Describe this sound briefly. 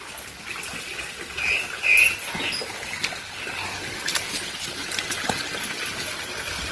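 Water trickling from a pipe into a muddy puddle, a steady soft flow.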